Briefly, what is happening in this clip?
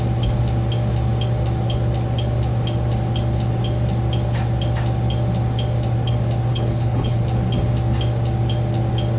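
KiHa 120 diesel railcar running along the line, heard from the cab: a steady low engine drone with a few constant tones over it and a fast, even ticking.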